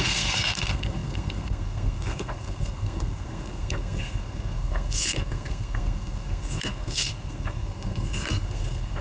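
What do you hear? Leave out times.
Photocards being handled in plastic sleeves and paper wrapping: crinkling and rustling of plastic film and paper, with many sharp clicks and taps.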